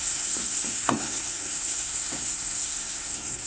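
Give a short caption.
Onions and chopped tomatoes sizzling steadily as they fry in oil in a metal pan.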